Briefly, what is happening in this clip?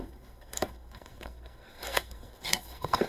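Cardboard box being handled and opened: irregular taps, knocks and scrapes of cardboard.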